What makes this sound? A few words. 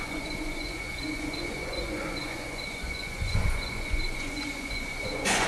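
cricket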